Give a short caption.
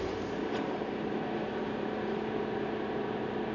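Jeep Grand Cherokee Trailhawk running at a steady low speed, an even engine hum that holds one pitch.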